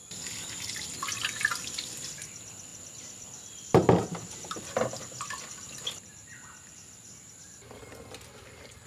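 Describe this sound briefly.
Water sloshing, splashing and dripping, with a few sharp knocks and plops as small green fruits go into a clay pot.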